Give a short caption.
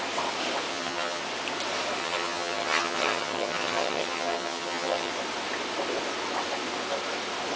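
Steady rush of churning, aerated water in a fish treatment tank.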